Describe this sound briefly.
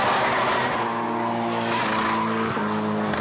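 Drift cars sliding through corners, their engines revving up and down over and over, with tyres squealing and skidding on the tarmac.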